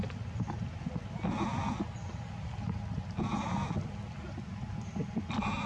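Infant macaque crying in three bleating wails, each about half a second long and roughly two seconds apart.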